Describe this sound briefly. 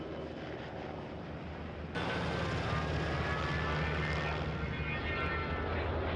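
A-10 Thunderbolt II's twin turbofan engines whining through several low passes, the pitch sliding down as the jet goes by, with abrupt changes in sound between spliced clips.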